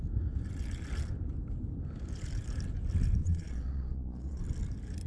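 Spinning reel being cranked in a few short spells while a hooked trout is played on the line, over a low wind rumble on the microphone.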